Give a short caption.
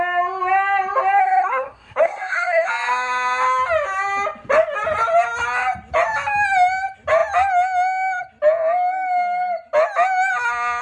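Husky howling in a string of long, wavering calls, about nine of them, separated by short breaks.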